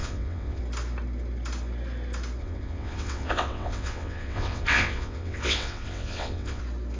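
Scattered light clicks and taps of a plastic ladle against a canning funnel, glass jar and pan while hot marmalade is ladled into the jar, the loudest tap about four and a half seconds in. A steady low hum runs underneath.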